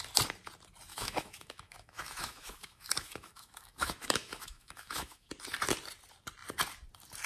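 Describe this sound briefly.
Hands squeezing and pulling soft clay and slime.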